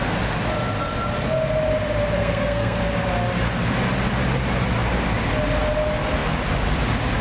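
Road traffic at a city junction: car and taxi engines running and passing, a steady low rumble.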